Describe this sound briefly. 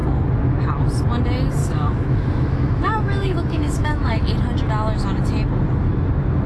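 Steady road rumble inside a moving car's cabin.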